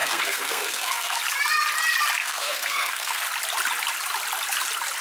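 Fast-flowing mountain stream running, a steady rush of water.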